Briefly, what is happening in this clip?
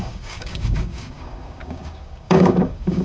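Knocks and scrapes of a paint can and a foam brush being handled and moved on a cardboard-covered workbench. A few separate clusters.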